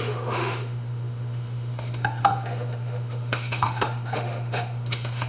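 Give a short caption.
A metal utensil clinking and scraping against a can and a cooking pot as condensed milk is emptied into the pot.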